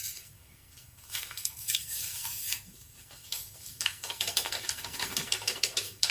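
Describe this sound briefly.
Dry gravy-mix seasoning packets crinkling and rustling as they are torn open and shaken out into the pot, in several bursts of quick, faint crackling.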